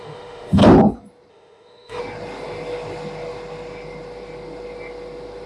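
Plastic injection moulding machine running with a steady hum and one held tone. About half a second in, a loud half-second burst comes from the machine as it cycles. The sound then drops out for about a second before the hum returns.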